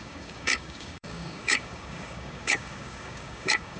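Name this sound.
clock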